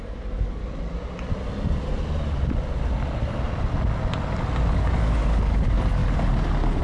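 A motor vehicle passing along the street, its engine rumble and tyre noise swelling to a peak about three-quarters of the way through, then easing off.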